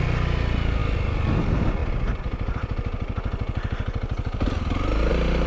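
Honda CRF300L's 286 cc single-cylinder four-stroke engine, first running low with an even putter, then picking up to a steadier, higher engine note as the throttle opens about four and a half seconds in.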